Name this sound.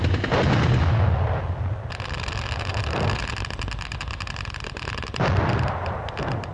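gunfire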